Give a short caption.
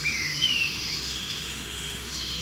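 Many small birds chirping and twittering without a break: quick whistled notes and rising and falling calls over a low steady background hum.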